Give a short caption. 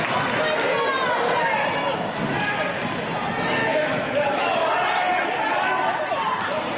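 Basketball game in a gym: a ball dribbling on a hardwood floor amid continuous shouting from players and spectators.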